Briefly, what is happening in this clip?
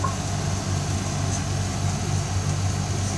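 Steady low hum and hiss of room noise.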